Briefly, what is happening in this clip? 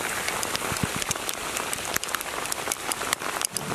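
Small hail pellets falling and striking the ground and surfaces around them.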